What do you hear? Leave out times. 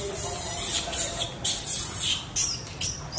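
Monkeys squealing: a run of about six short, high, hissy squeals at irregular intervals.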